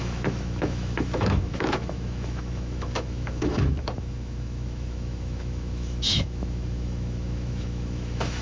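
A door being handled: a run of light knocks and clicks over the first four seconds, then one short sliding scrape about six seconds in, over a steady low hum.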